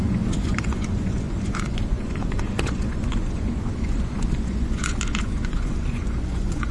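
Cats crunching dry kibble from a bowl: irregular crisp crunches over a low steady background rumble.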